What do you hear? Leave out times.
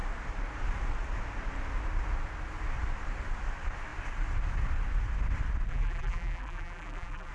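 Jet engines of a twin-engine Airbus airliner landing: a steady roar with a heavy low rumble as it crosses the threshold, touches down and rolls out on a wet runway.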